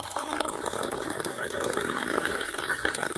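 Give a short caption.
A few faint clicks.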